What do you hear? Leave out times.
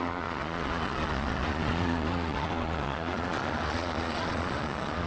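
Street traffic dominated by London double-decker buses, with low engine hum rising and falling as buses and cars pull away and pass.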